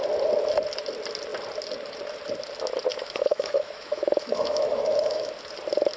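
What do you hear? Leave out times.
Underwater sound picked up by a camera on a reef.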